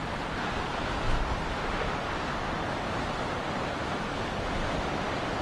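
Surf breaking on the shore reef and wind, a steady rushing wash, with one brief gust buffeting the microphone about a second in.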